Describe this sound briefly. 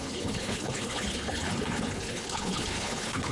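Water sloshing and lapping against the hull of a small fishing boat, with a few light knocks.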